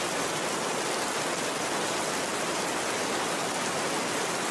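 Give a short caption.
Steady, even hiss with no other sound: the background noise of a silent recording.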